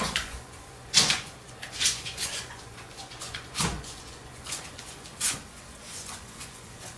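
Movement and handling noises: a handful of short, light knocks and rustles spread over several seconds, the loudest about a second in, with faint room tone between.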